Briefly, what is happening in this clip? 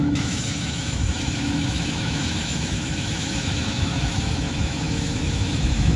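Medical helicopter's turbine engines and rotor running on the ground, a loud steady whine and whoosh.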